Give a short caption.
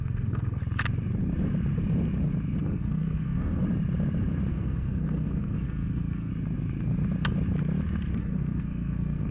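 Dirt bike engine ridden hard on rough trail, heard from the bike itself: the revs keep rising and falling with the throttle.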